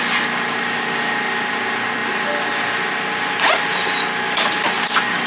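Snap fasteners on a fabric UTV upper door being pressed shut by hand: the fabric rustles about three and a half seconds in, then a few quick sharp clicks follow near the end.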